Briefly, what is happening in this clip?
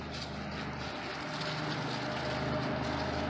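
A motor running with a steady low hum that grows gradually louder.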